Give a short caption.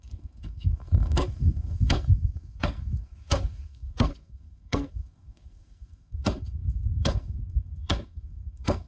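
Wood being chopped.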